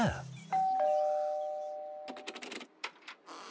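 Two-note ding-dong doorbell chime, a higher note then a lower one. It sounds about a second in and rings out, fading over about a second and a half. A quick run of small clicks follows.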